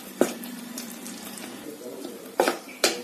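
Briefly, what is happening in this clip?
Metal spoon stirring gram-flour (besan) batter in a stainless steel bowl: irregular clinks and scrapes of spoon against steel, with a wet sound of flour and water being mixed.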